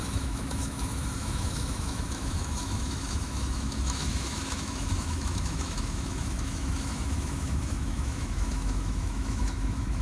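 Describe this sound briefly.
eM1000 robotic lawn mower running as it drives across grass: a steady low rumble with a steady hum.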